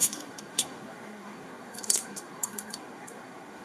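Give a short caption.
Hard plastic parts and small metal screws of a Tamiya Mini 4WD kit clicking and tapping as they are handled, fitted and screwed together with a small screwdriver: scattered sharp clicks, some in quick clusters, over a faint steady hum.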